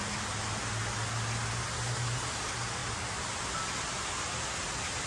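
Steady rushing of water pouring down the Hines Waterwall, a large outdoor fountain, with a low hum underneath during the first half.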